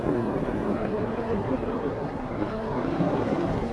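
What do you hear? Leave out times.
Sea waves breaking on a sandy beach: a continuous wash of surf that swells and ebbs with each breaker.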